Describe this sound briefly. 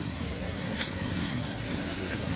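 Freight cars of a manifest train rolling past, with a steady rumble and the clickety-clack of wheels over rail joints.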